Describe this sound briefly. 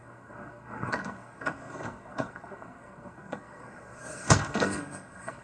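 Irregular knocks, taps and short scrapes from foam-core strips and framing tools being handled on a worktable.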